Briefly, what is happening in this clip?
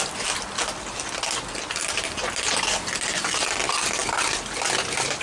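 Raccoons crunching dry kibble: a dense patter of small crunches and clicks.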